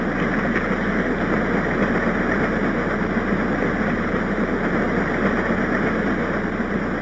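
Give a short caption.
Steady rumbling ride noise from inside a moving vehicle: an even rushing sound with no distinct engine note or voices.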